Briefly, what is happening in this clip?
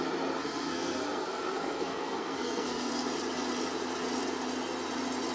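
Sunward SWE210 crawler excavator's diesel engine running steadily under digging load.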